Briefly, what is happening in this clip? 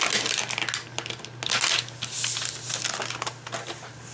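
Clear plastic sheet of photopolymer stamps crinkling as a stamp is peeled off it and handled.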